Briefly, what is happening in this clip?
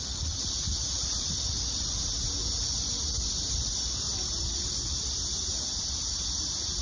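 Steady, high-pitched chorus of cicadas in the trees, running without a break, over a low rumble with a few short bumps.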